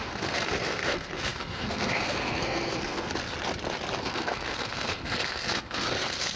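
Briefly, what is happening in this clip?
Small wood campfire crackling with sharp pops here and there, over a steady sizzle of potatoes and onions frying in a skillet.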